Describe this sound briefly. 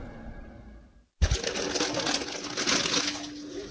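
Plastic bags and bubble wrap crinkling and rustling as resin figure parts are unpacked by hand, with a few sharp clicks as parts are handled and set down on the tabletop. A fading intro sound and a brief silent gap come first.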